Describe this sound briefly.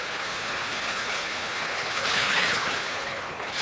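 Lake waves washing against the shore, with wind on the microphone.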